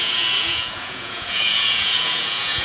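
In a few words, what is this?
buzzing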